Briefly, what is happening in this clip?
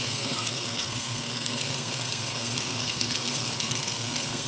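Chicken pieces gently sizzling as they brown in a frying pan turned down to a lower heat: a steady hiss with a few faint ticks.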